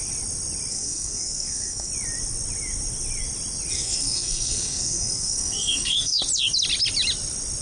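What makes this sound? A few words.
seedeater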